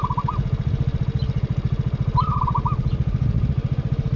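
A motor runs steadily with a fast low throb throughout. Over it, a dove gives short trilled calls, each a quick run of four or five rising notes, three times about two seconds apart.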